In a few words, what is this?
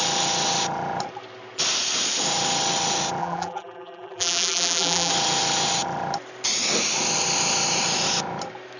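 aerosol spray can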